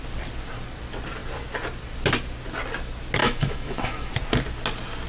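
Trading cards being handled and slipped into clear plastic sleeves and holders: scattered soft clicks and plastic taps, the sharpest about two and three seconds in.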